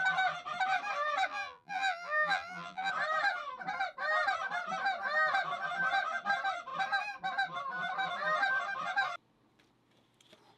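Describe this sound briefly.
Canada goose calls blown in a rapid, continuous run of honks and clucks to draw in a passing flock.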